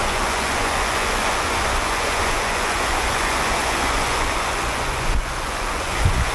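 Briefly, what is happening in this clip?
Steady rush of river water spilling over a low concrete weir.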